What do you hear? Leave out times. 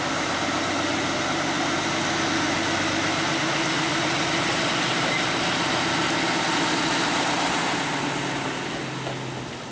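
Drewry 2591 diesel shunter running slowly past with a brake van.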